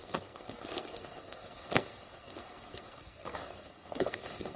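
Crab pieces going into a metal pot of bubbling curry masala and being stirred with a metal ladle: a few sharp knocks, the loudest about two seconds in, and busier ladle strokes near the end.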